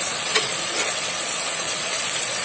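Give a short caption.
Spice masala sizzling steadily as it fries in oil in an aluminium pan, with a spatula stirring and scraping against the metal now and then.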